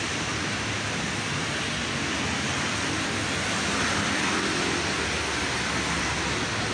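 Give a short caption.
Road traffic on a wet street: cars and motorbikes passing, their tyres hissing on the wet road.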